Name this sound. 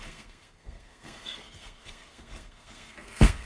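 cardboard box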